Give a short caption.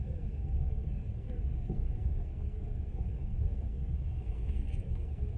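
Steady low rumble of a moving train heard from inside the carriage.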